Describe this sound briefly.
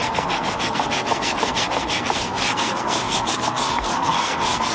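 A pressure washer spray hisses steadily onto a car floor mat.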